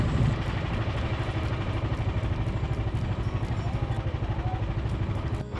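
Engine of a motorized outrigger boat (bangka) running steadily under way, a fast, even low rumble, with water rushing along the hull and outrigger. The sound drops out briefly near the end.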